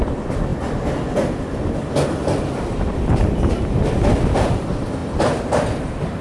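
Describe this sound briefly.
A moving passenger train heard from on board: a steady rumble and hiss of the wheels on the rails, broken by scattered sharp clacks as the wheels cross rail joints.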